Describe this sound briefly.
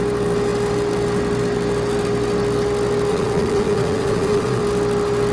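Bandsaw running steadily with a constant hum.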